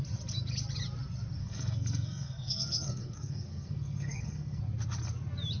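Male yellow-rumped flycatcher calling: a scatter of short, sharp high chirps, busiest about halfway through, over a steady low hum.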